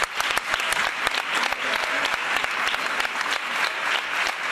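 Large crowd applauding, many hands clapping densely and steadily.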